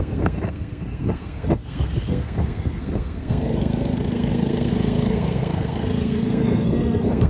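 Wind buffeting and road rumble heard from a moving vehicle. About three seconds in, a steady engine drone with a low hum starts and holds for about four seconds before dropping away near the end.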